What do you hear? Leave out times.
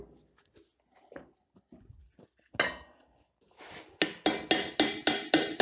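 Hand hammer striking a steel punch held against the old Leinen 150F bench vise while it is being taken apart.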